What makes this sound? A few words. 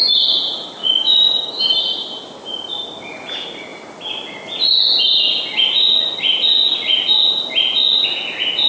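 bird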